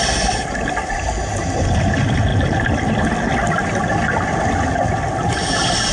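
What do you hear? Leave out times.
Scuba breathing through a regulator underwater.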